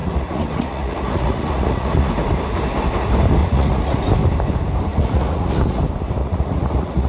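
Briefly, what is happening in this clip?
Passenger train running, heard from on board: a loud, steady rumble of wheels on the track with scattered clicks over rail joints.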